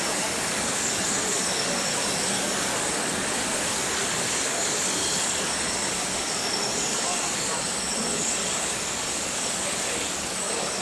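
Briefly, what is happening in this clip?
Steady loud roar of foundry machinery, a continuous even noise with a strong high hiss and no breaks.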